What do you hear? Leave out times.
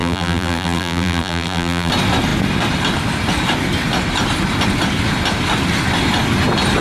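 A pair of MÁV M62 "Szergej" diesel locomotives.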